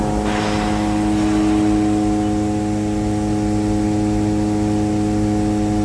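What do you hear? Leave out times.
2001 Haas Mini Mill vertical machining center running under power.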